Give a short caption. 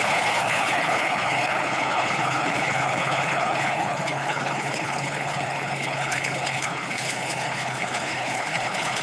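Caterpillar D8T bulldozer's diesel engine running steadily under load as the dozer pushes trees and brush.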